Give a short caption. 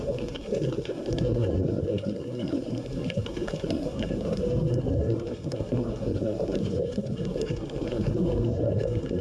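Muffled underwater sound as heard through a camera housing: a scuba diver's regulator breathing.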